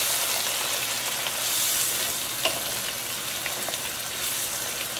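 Mushrooms, shallots and garlic sizzling steadily in a hot skillet as white wine cooks down, with a few light clicks, the loudest about two-thirds of the way in.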